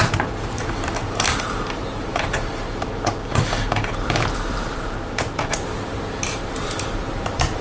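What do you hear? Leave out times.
Irregular small clicks and taps of a size 0 Phillips screwdriver working screws out of a laptop's bottom cover, with a few sharper knocks among them.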